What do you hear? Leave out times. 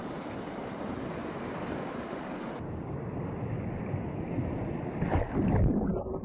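Rushing whitewater of a grade 3/4 river rapid, heard from a kayaker's action camera.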